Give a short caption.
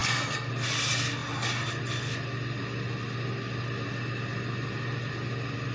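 A bandsaw runs with a steady hum.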